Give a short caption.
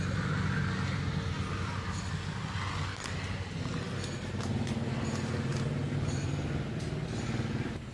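A motor running steadily with a low hum.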